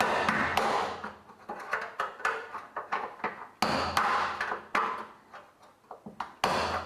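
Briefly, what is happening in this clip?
Hammer driving a chisel against the thin sheet-metal heat shield under a car to cut it free.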